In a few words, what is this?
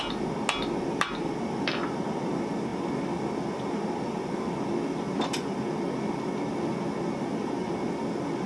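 hammer on anvil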